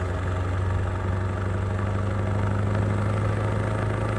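A heavy engine running steadily at low revs, with a deep, even hum.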